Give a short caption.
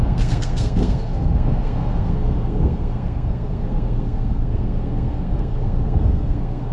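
A machine running steadily with a low droning hum.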